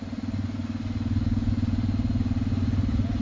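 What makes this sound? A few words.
vehicle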